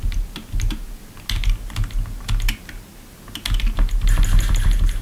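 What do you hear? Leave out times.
Computer keyboard arrow keys tapped in quick runs, interrupted by about four brief whirs from the hobby servos of an antenna tracker as they swing the pointer to a new direction.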